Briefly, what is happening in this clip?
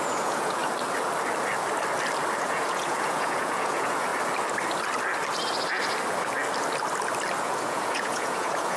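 Small sea waves washing against shoreline rocks.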